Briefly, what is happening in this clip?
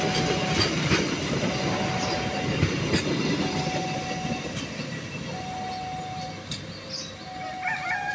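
Indonesian passenger train's coaches rolling past on the rails.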